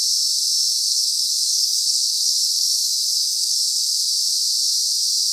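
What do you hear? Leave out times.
Daytime insect chorus: a dense, steady, high-pitched drone of many insects that never breaks or changes.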